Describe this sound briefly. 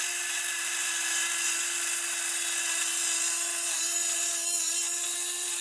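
A small high-speed handheld rotary tool with a thin cut-off disc cutting a steel section, a steady high motor whine under a harsh grinding hiss.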